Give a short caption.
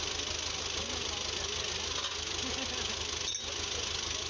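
Fiat 640 tractor's diesel engine running steadily while hitched to a loaded sugarcane trolley stuck in mud.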